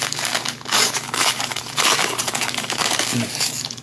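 Trading card pack wrapper being torn open and crumpled by hand: a run of crinkling, crackling rustles with several sharper bursts.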